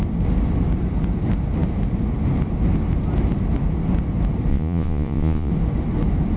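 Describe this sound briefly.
Steady low rumble of an Airbus A320's engines and rushing air heard inside the passenger cabin on final approach, low over the ground just before landing.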